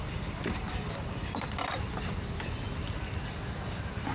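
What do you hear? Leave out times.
Food preparation by hand: a few sharp knocks of a kitchen knife on a wooden chopping block while slicing beef.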